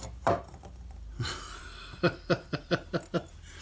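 A man chuckling to himself: a short huff of breath, then a run of about six quick laughs, some five a second.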